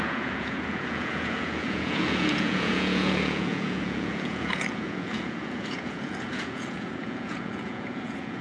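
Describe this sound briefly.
Steady hum of passing road traffic.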